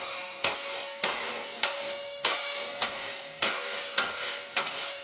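Hammer blows on a laser-welded carbon steel T-joint held in a steel bench vise: about nine evenly spaced strikes, a little over one a second, each leaving the steel ringing briefly. This is a fillet weld break test, meant to knock the joint apart.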